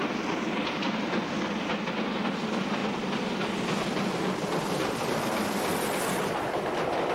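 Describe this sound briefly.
Steam locomotive approaching under steam, its exhaust growing louder.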